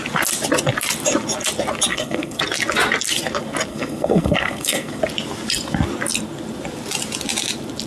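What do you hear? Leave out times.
Close-miked biting and chewing of a crisp breaded fried chicken strip: a steady run of sharp crunches and wet mouth clicks.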